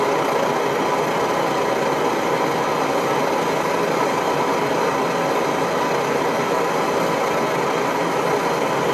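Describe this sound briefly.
PT-1 kerosene pressure stove (primus) burning on its original, non-silent burner bell, giving a steady, even noise that does not change. It measures about 73 dB on average.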